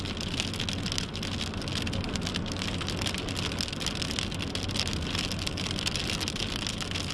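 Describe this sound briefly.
Rain falling on a moving car's windshield and roof, heard from inside the cabin over steady road and engine noise.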